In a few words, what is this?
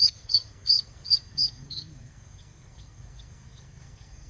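duckling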